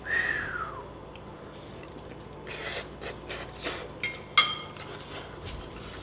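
A metal fork scraping and clinking against a ceramic bowl of spaghetti, with two sharper clinks that ring briefly near four and a half seconds in. A short falling squeak comes about half a second in.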